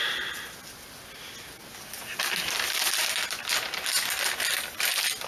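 Empty plastic lip balm tubes tipped out of a plastic bag, clattering against one another and onto the tray and table in a rapid, dense rattle of clicks that starts about one and a half seconds in.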